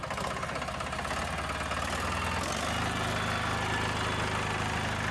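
Captain compact tractor's diesel engine running steadily, then revving up about two and a half seconds in and running on louder.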